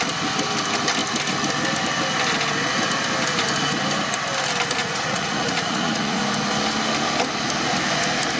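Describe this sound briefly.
Engines of a Nissan Patrol and a UAZ running while both sit bogged in deep mud, pulling on their winches under heavy load.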